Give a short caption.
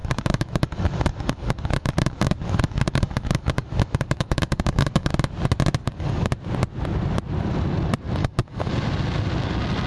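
Aerial fireworks display in a dense barrage.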